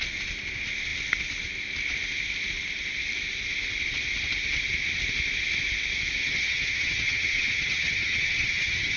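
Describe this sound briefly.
Motorboat running steadily under way, its engine drone mixed with wind and rushing water on the microphone.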